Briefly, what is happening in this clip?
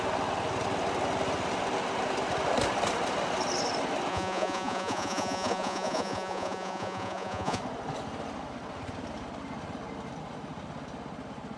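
Motorized rail skate, a small engine-driven rail trolley, running along the track: steady engine and wheel-on-rail noise with a few sharp clicks.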